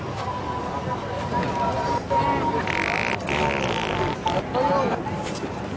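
A prank wet fart sound, loud and lasting about a second and a half, starting about three seconds in, over the chatter of people passing by.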